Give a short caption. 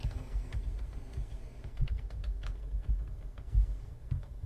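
Typing on a computer keyboard.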